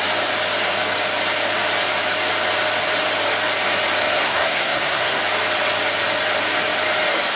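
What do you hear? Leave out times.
Vacuum cleaner running steadily, sucking through a core-drill dust shroud sealed against a wall.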